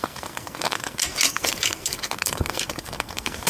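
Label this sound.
kettle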